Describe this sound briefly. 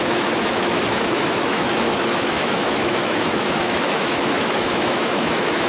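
The model's twin DLE-55 RA single-cylinder two-stroke petrol engines, heard from a camera taped to the airframe.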